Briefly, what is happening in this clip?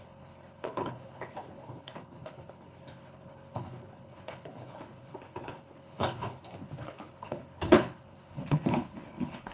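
Plastic embroidery hoop with its fabric being handled and fitted onto the embroidery arm of a Brother BP1530L embroidery machine.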